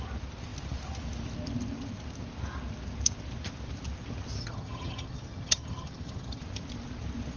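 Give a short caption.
Logs burning in an open fireplace: a steady low rumble of the flames with scattered sharp pops and crackles from the wood.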